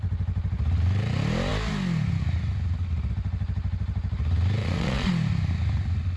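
Honda Rebel 500's parallel-twin engine idling with an even pulse, revved twice: the pitch rises and falls about one and a half seconds in and again about four and a half seconds in.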